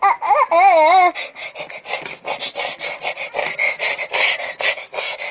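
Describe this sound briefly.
A boy's drawn-out, wavering 'aaah' call.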